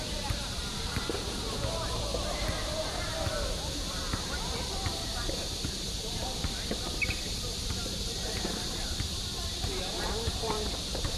Next to the tennis court, Cicada cry